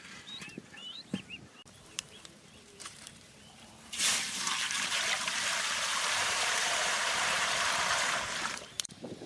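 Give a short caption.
Ducklings peeping, many quick high chirps in a row, with a few knocks in between.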